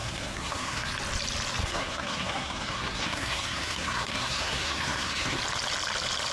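Chicken drumsticks sizzling and crackling in hot oil with rosemary and garlic. The frying grows steadily louder as more pieces go into the pan, with a brief knock about one and a half seconds in.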